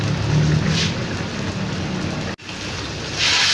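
Chicken curry simmering in a wok, a steady bubbling hiss. After a momentary break about two and a half seconds in, a louder burst of sizzling comes near the end as a metal spatula stirs the thickening sauce.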